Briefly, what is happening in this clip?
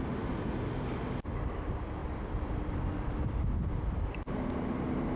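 Wind buffeting the camera microphone: a low, rumbling rush that rises and falls in gusts.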